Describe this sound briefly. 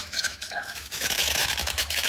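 Thick freezer frost being scraped and crunched.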